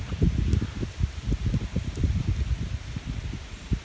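Wind buffeting the microphone in irregular low rumbles.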